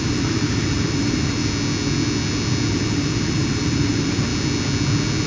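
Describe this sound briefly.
Steady hum of a Nagano Electric Railway 1000-series 'Yukemuri' electric train standing at a station with its onboard equipment running, heard from inside the car.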